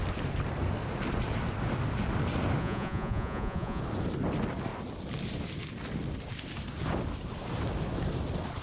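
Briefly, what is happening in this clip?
Wind buffeting the microphone of a GoPro action camera on a mountain bike descending a forest trail, with the tyres rolling and crunching through dry fallen leaves and the bike knocking over rough ground.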